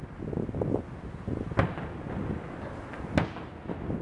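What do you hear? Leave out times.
Aerial firework shells bursting at a distance.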